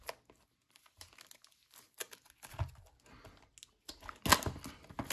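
Clear plastic shrink-wrap being torn and peeled off a cardboard trading-card box, crinkling in irregular crackles. The crinkling gets louder and denser in the last second and a half as the film comes away.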